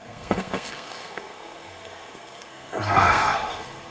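Two light knocks of a phone being handled about half a second in, then a man's loud sniff lasting under a second about three seconds in.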